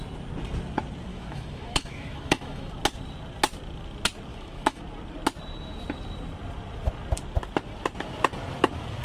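Butcher's cleaver chopping through a goat leg. Sharp, regular strokes come a little over half a second apart, then faster in the last few seconds.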